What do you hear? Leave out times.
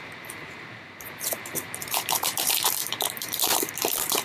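Handling of a cardboard hobby box and foil-wrapped trading card packs: scattered crinkles, taps and clicks.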